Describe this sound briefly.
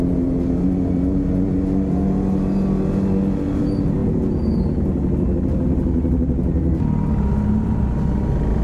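Motorcycle engines on the move in a group ride, with a steady low rumble underneath.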